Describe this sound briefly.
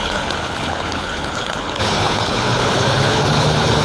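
Traffic on a rain-soaked street: tyres hissing on the wet road as motorbikes and cars pass.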